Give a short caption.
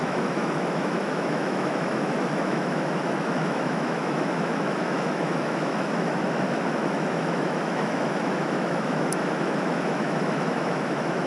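Steady rush of flowing stream water over a shallow riffle.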